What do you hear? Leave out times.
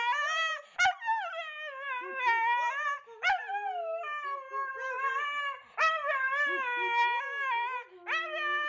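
Siberian husky howling in a string of long howls, about six of them, the pitch wavering and sliding up and down.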